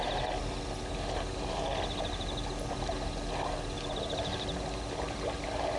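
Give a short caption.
Elephants drinking at a waterhole.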